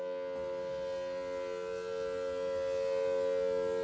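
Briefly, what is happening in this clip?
Federal Signal Thunderbolt 1003 outdoor warning siren sounding a steady alert tone, a two-note chord from its 5/6-ported rotor.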